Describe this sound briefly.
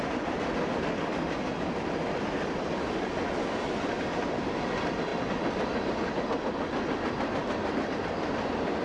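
Freight cars of a mixed train (covered hoppers, tank cars, boxcars) rolling past: a steady, unbroken noise of steel wheels running over the rails.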